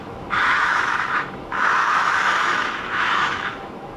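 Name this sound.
toy motor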